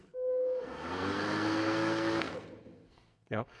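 Makita DLM432 36-volt cordless lawn mower, running on two 18 V batteries, starting up. A short steady tone comes as it switches on, then the blade motor winds up to a steady whir for about a second and a half, then spins down and stops. It starts because both batteries are now fitted; on one battery it would not run.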